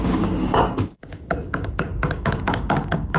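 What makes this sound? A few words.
frying pan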